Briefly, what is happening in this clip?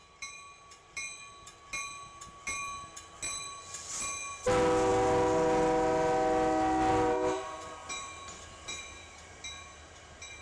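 Union Pacific locomotive approaching with its bell ringing in a steady rhythm, growing louder as it nears.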